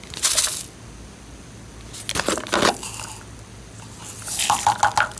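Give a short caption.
Slime being pressed and squeezed by hand, in about seven short bursts of sticky clicks and crackling pops with pauses between.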